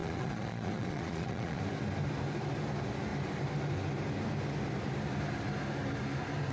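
Dry red chillies and spices sizzling in hot oil in an iron kadhai for a tadka, under a steady low hum with an even hiss and a few faint pops.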